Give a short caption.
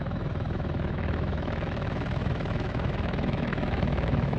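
Helicopter flying.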